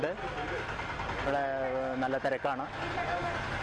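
A man speaking, with a steady background of vehicle engine noise. The noise cuts off suddenly at the end.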